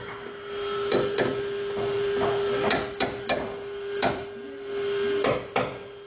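About nine sharp, irregular knocks on the truck cab's sheet steel around a fresh welded rust patch, a few with a short ring after them, over a steady low hum.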